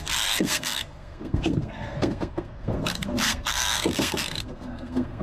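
Fishing reel ratcheting and clicking while a hooked albacore tuna pulls on the line, with two longer buzzing runs of about a second each, one near the start and one about halfway through.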